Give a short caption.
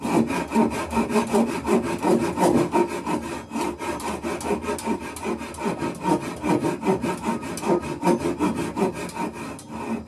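Japanese pull saw cutting through a wooden block held in a vise, with fast, even back-and-forth strokes.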